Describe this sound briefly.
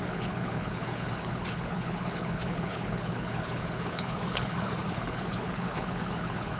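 A vehicle engine running steadily, a constant low hum with a few faint clicks over it.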